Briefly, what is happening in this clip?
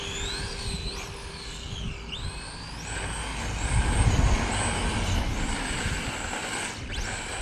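Brushless electric motor of a radio-controlled Team Associated Apex2 Hoonitruck (3652-size, 3500 kV, 2S) whining as it accelerates and backs off, the pitch sweeping up and down again and again while the car slides around. Bursts of low rumble come in several times.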